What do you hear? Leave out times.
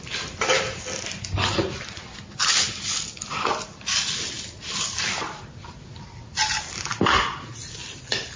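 Plastic sequins shaken out of small plastic bottles onto slime, coming as separate bursts of rattling and rustling.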